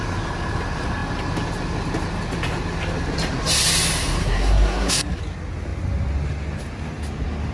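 Street noise from a heavy vehicle: a low, steady engine rumble, with a loud hiss of released air, like an air brake, about three and a half seconds in that lasts just over a second.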